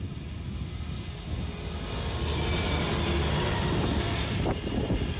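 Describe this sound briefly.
Diesel freight train passing close by.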